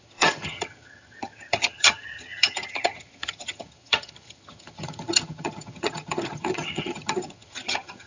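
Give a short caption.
A rusty sheet-metal money box is handled and pried at with pliers, giving irregular clinks, taps and scraping of thin metal.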